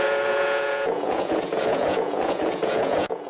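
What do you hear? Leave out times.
Wooden lever-driven handcar, pumped by hand through wooden gears, rolling on asphalt.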